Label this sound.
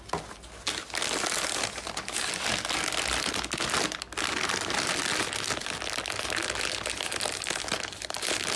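bag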